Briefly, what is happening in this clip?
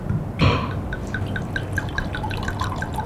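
Red wine poured from a glass bottle into a wine glass.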